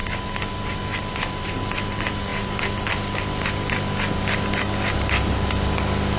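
Wooden pepper mill being twisted, grinding black pepper with a steady run of small crunching clicks, about three a second.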